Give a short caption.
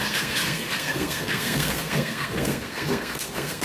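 Rubber party balloons being knocked about, bumping against each other and a wooden floor in many short knocks, with a toddler's squeals and laughter mixed in.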